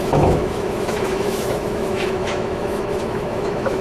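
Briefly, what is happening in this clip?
A few knocks and clinks of small metal bowls and a metal serving tray being handled.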